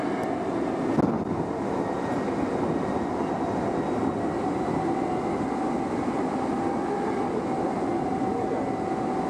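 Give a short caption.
Hankyu electric train accelerating: the traction motors and gears whine with a pitch that rises slowly and steadily over the rumble of wheels on rail.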